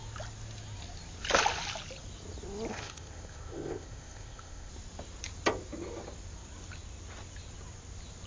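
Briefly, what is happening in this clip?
Small largemouth bass splashing at the surface as it is reeled in beside a jon boat.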